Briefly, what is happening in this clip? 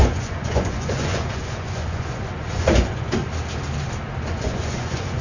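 Handling noise as plastic card top loaders are fetched: a few short knocks and clicks.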